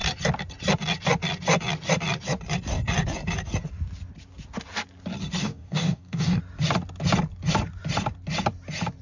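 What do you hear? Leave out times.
Farrier's flat rasp filing a horse's hoof.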